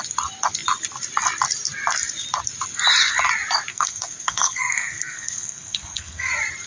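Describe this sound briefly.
Chopped onions sizzling and crackling in hot oil in a small clay pot, stirred with a tiny spoon.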